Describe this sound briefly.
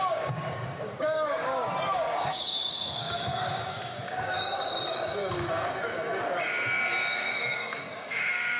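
Basketball game in a large gym: a ball bouncing on the hardwood court, sneakers squeaking several times, and players' and onlookers' voices echoing in the hall.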